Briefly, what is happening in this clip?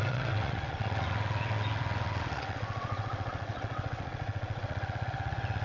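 Yamaha sport motorcycle being ridden: the engine runs steadily under way, with heavy low rumble from wind and road.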